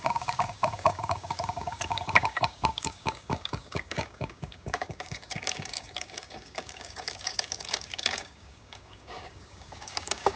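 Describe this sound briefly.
Diesel fuel draining from a used fuel filter into a plastic bottle.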